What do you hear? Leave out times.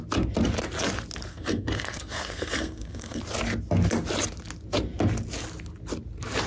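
Glossy slime being squeezed, folded and stretched by hand, giving many irregular clicks and pops.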